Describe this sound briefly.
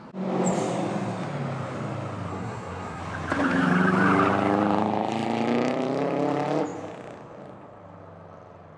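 Modified cars driving off one after another, their engines accelerating hard past with rising pitch.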